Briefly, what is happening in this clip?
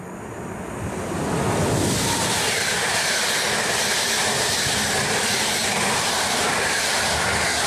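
Locomotive-hauled PKP Intercity passenger train passing through the station without stopping.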